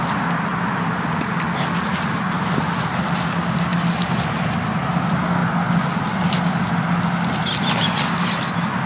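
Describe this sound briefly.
Yorkshire Terrier puppy tugging and chewing a dry twig in the grass: scattered light cracks and rustles of the twig over a steady low background hum.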